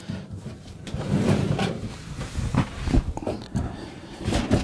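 Irregular knocks, scrapes and rustles of hands working an RV stove back into its cabinet opening, with a few sharper knocks near the end.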